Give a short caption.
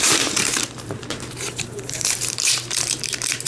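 Foil trading-card pack wrappers being torn open and crinkled by hand, in irregular bursts of crackling.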